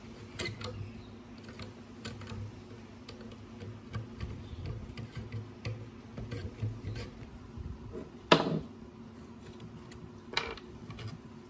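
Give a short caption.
Scattered sharp clicks and clinks of metal parts and tools being handled on a workbench while a rusty electric motor is taken apart.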